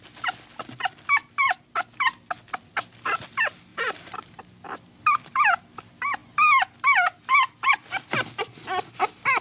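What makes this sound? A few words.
dog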